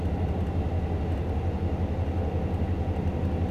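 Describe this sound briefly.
KiHa 185 diesel railcar under way, heard from inside the passenger cabin: a steady low engine drone with the rumble of the running gear on the rails.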